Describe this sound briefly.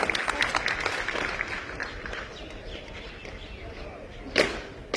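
Soldiers' boots stamping hard on pavement in a parade-ground march.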